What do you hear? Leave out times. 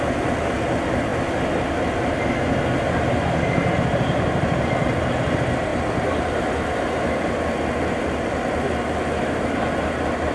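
EMD GP7 diesel locomotive's 16-cylinder 567 two-stroke engine idling steadily.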